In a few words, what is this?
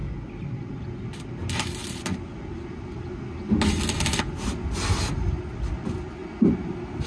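arc welder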